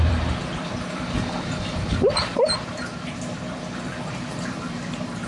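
Beagle whimpering in its sleep while dreaming: two short rising yips close together about two seconds in.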